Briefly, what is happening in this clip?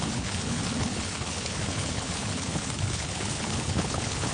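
Steady rain falling, an even hiss with scattered sharp ticks of drops.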